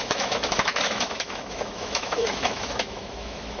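Rustling and quick light clicks of hands handling small plastic plant pots and a plastic tub of vermiculite during seed sowing.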